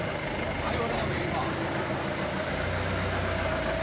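HELI forklift's engine running as the loaded forklift drives forward; its low engine rumble grows stronger about three seconds in.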